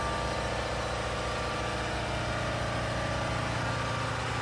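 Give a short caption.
Engine-driven compressor package running steadily, a constant mechanical hum with a low engine drone.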